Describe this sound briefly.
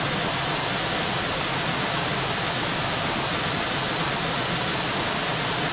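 Steady, unchanging hiss of static from the eagle nest camera's microphone, strongest in the high range, with no calls or other sounds standing out.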